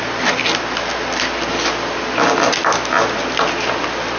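Light clicks and rustling scrapes of a steel hose-end socket being handled and slid onto braided stainless steel hose, with one sharper click just under three seconds in.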